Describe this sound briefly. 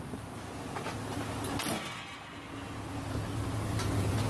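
Metal compartment doors on a service truck's utility body being shut.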